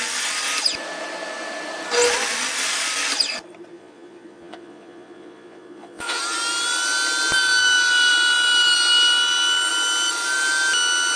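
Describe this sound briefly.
Power saws cutting wooden boards.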